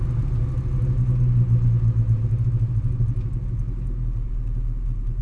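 Exhaust of a 1970 Alfa Romeo Giulia 1300 TI's twin-cam four-cylinder engine idling steadily, close-miked at the tailpipe. A single sharp click comes near the end.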